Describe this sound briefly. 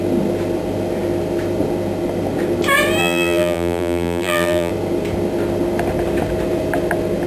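Cat chattering and chirping up at a fly on the ceiling: the prey-watching sound a cat makes at a fly or bird it has spotted. A dozen or so brief chirps and meows come with pauses between them.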